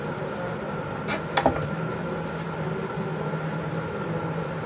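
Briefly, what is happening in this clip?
Steady low hum of room background noise, with a few small clicks.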